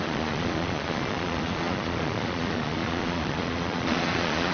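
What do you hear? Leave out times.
Waterfalls rushing and splashing into rock pools: a steady, loud, even rush of falling water.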